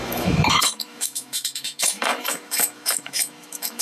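A metal spoon clinking and scraping lightly against a glass mixing bowl as a quinoa salad is stirred: a string of faint, irregular clicks.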